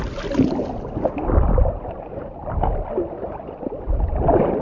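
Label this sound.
wading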